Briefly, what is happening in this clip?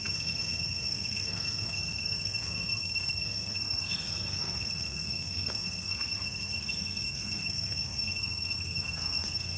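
Insects droning steadily in one unbroken high-pitched tone, over a low rumble, with a few faint short chirps now and then.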